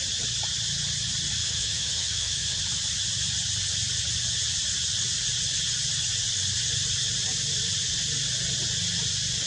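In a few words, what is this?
insects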